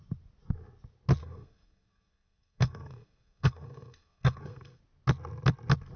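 Paintball marker firing single shots: nine sharp pops at irregular intervals of about a second, the last three coming in quicker succession.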